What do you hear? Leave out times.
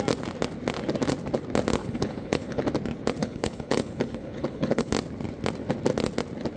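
Fireworks display: a rapid, unbroken run of bangs and crackling bursts as shells go off one after another.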